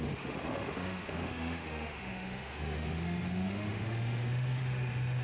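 Car driving slowly, heard from inside the cabin: a steady engine hum and road noise, the hum's pitch shifting a few times.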